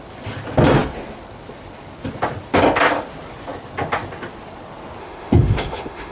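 Knocks and clatter of drawers and cupboard doors being opened and shut while someone rummages: three main knocks, about a half, two and a half and five and a half seconds in, the first the loudest, with smaller clicks between.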